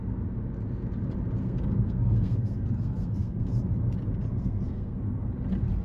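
Car cabin noise while driving: a steady low rumble of engine and tyres on the road, with a few faint ticks.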